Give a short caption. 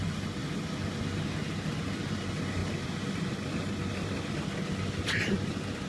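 Two-wheel walking tractor's single-cylinder diesel engine running steadily, its hum swelling and easing as the machine works to pull free of the mud.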